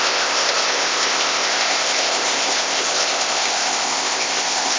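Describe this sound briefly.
Forage wagons unloading chopped corn silage: the wagon's conveyor chains and beaters run steadily under power, with a dense rushing hiss of silage pouring out.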